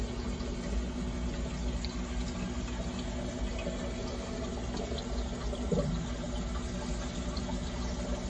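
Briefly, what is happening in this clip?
Aquarium filter running: a steady trickle and splash of water from the filter return into the tank, over a constant low hum.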